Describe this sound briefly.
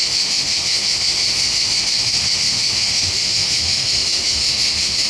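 Cicadas singing in a dense, steady chorus, loud and high-pitched with a fast pulsing shimmer.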